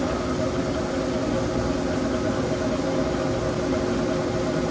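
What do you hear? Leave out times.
Mori Seiki SL-6B CNC lathe running with its spindle turning the chuck.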